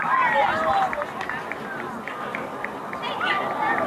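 High voices of several girls talking and calling out, loudest in the first second and then fading to fainter chatter, with scattered light clicks.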